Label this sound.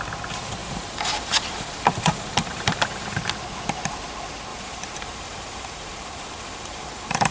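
animal chirps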